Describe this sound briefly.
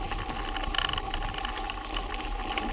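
Mountain bike rolling over a rough dirt forest road: tyre noise with frequent small knocks and rattles from the bike and camera mount over bumps.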